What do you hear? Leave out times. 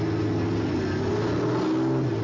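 Ram heavy-duty pickup truck's engine running at high revs under heavy load as it drags a weight-transfer pulling sled.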